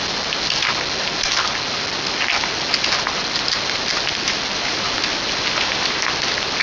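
Domestic cat chewing and crunching a mouse, irregular sharp clicks and crunches, a few louder ones about one and two seconds in, over a steady hiss.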